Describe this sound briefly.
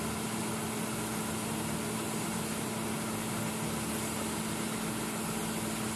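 John Deere combine harvester running steadily with a constant low hum as it unloads wheat through its auger into a grain trailer.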